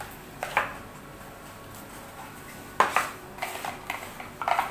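Knocks and light clatter of a smartphone and its box being handled on a desk: a tap under a second in, a sharp knock about three seconds in with a few smaller clatters after it, and another short clatter near the end.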